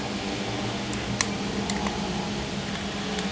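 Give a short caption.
A few scattered light clicks of a screwdriver working the screws in a laptop's plastic bottom case, over a steady low hum.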